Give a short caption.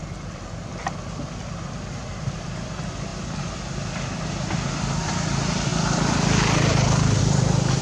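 A motor vehicle passing by.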